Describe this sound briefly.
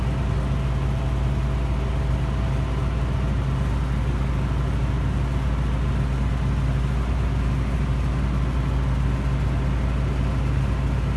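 Reefer refrigeration unit running with a steady, loud, low hum.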